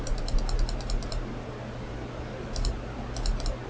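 Rapid clicking of computer input controls stepping a software tilt-adjustment value, about ten clicks a second, in two runs: one at the start lasting over a second, and a shorter one near the end.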